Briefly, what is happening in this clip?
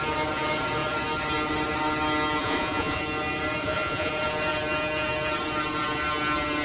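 Handheld angle grinder running under load, its disc grinding down welds on the sheet-steel cab corner of a 1986 Ford F150: a steady high motor whine over the rasp of abrasive on metal.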